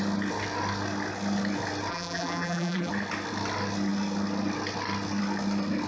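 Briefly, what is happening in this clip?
Electric stand mixer's motor running steadily as its dough hook kneads a stiff bread dough in a stainless-steel bowl.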